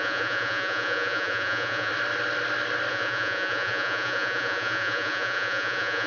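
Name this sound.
lathe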